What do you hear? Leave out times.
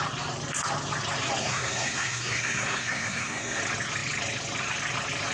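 Steady outdoor hiss with a few short calls from young macaques wrestling on the grass.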